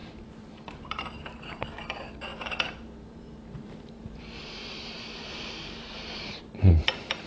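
Light porcelain clicks of a gaiwan and its lid being handled, then tea poured from the gaiwan into a glass pitcher: a steady stream of liquid for about two seconds that stops suddenly. A few more clinks of the lid near the end.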